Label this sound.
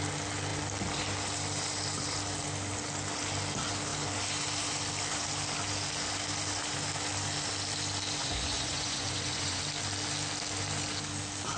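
frying eggs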